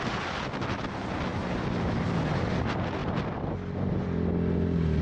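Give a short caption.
2013 Kawasaki KX250F four-stroke single-cylinder engine revving up and down through the gears under heavy wind noise on the microphone.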